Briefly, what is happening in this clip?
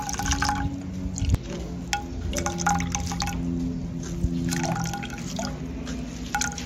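Fresh coconut milk trickling and dripping from a handful of squeezed grated coconut into a plate of milk, splashing in several spells.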